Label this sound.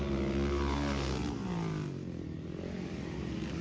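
motorcycle engine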